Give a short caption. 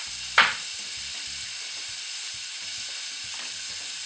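Diced onions sizzling in hot oil in a stainless steel pot: a steady frying hiss.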